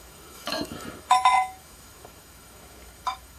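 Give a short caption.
A few light metallic clinks of steel parts inside the John Deere 310D reverser's forward clutch drum as the snap ring is fitted.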